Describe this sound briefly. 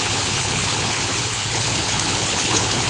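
Small sea waves lapping and splashing against rocks and a concrete seawall, a steady wash of water.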